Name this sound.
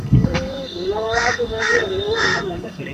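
crow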